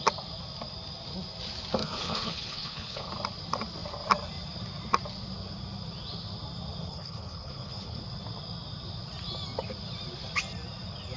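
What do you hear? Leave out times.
Steady high-pitched drone of forest insects.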